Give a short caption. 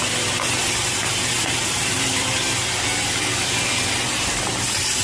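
Jumbo squid sizzling in hot oil in a pan as it is stir-fried, with sharp clicks of a utensil against the pan now and then.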